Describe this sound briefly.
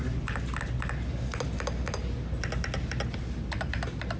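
Continuous typing on a Canoe mechanical keyboard with Holy Panda tactile switches and SA keycaps on its stock plate: a rapid, uneven clatter of keystrokes. A steady low hum runs underneath.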